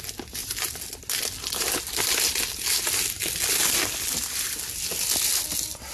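Clear plastic wrap crinkling and crackling as it is pulled off a plastic socket-set case, with a sharp crackle about a second in.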